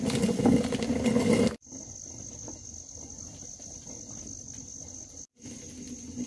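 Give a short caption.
Insects droning steadily at a high pitch through most of the clip.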